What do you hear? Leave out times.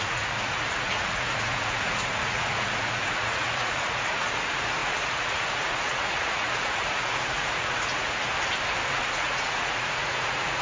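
Steady rain falling on a lawn, puddles and leaves: a dense, even hiss with now and then a sharp tick of a drop landing close by.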